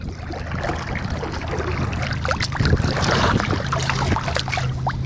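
Lake water splashing and lapping against a kayak's hull while it is paddled around, with many small irregular splashes. A low steady hum runs underneath.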